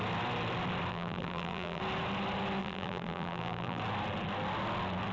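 Several demolition derby cars' engines running and revving at once, loud and steady, their pitch rising and falling.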